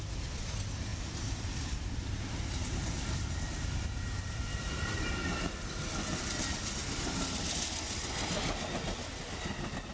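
A train rolling past on the rails with a steady low rumble and faint high squeals midway, tapering off and cutting out near the end.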